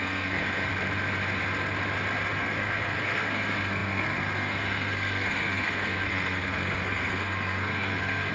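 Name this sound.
kart engine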